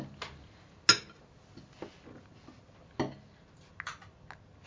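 Cutlery clinking on dinner plates during a meal: a handful of sharp clinks spread a second or so apart, the loudest about a second in.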